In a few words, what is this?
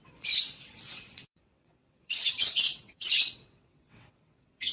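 lovebird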